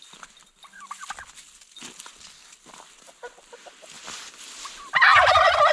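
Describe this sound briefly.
Domestic turkey toms gobbling again and again.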